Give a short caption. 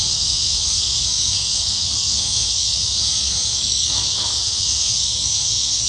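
Loud, steady chorus of summer insects, a continuous high-pitched buzzing drone that never breaks.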